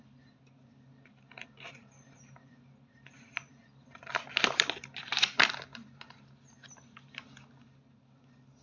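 Paper instruction leaflet rustling and crinkling as it is handled and unfolded, in short irregular rustles with a louder stretch of crinkling about halfway through.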